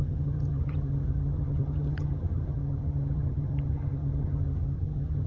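Dodge Charger R/T's 5.7-litre Hemi V8 running steadily at low revs as the car creeps along, a low even rumble heard from inside the cabin.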